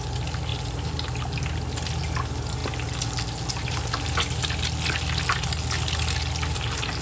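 Beaten egg frying in hot oil in a wok, a dense sizzling and crackling with many small pops. A steady low hum runs underneath.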